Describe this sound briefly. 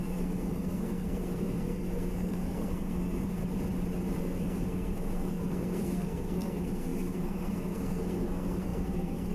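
Steady hum and rushing noise from an RS-25 rocket engine test stand before ignition, with the engine not yet firing.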